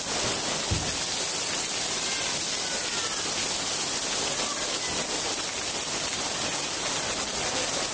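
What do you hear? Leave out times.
Heavy downpour of rain pouring steadily onto a wet street and market stall awnings, a continuous dense hiss.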